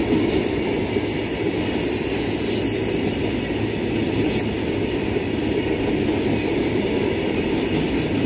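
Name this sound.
freight train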